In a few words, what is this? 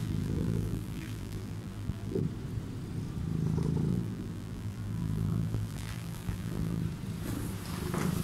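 cat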